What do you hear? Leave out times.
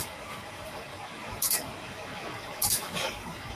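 Computer mouse clicking.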